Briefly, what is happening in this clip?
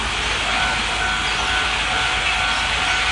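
Steady rumble of a distant engine.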